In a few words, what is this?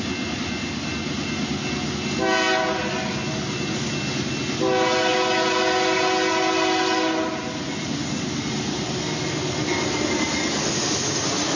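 freight train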